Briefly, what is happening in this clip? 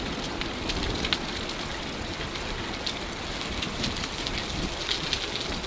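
Wind buffeting a handheld phone's microphone as a steady rumbling rush.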